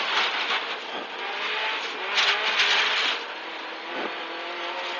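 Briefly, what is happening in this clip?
Subaru Impreza WRX STI rally car's turbocharged flat-four engine, heard from inside the cabin at full stage pace: the revs climb and drop again and again through gear changes and braking. Several short bursts of louder noise break through over the engine.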